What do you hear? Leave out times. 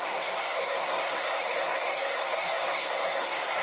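Electric transfer pump running steadily, a constant hum over a hiss, as it circulates propylene glycol antifreeze from a bucket through the boiler's heating zones and back out a hose into the bucket to purge the air.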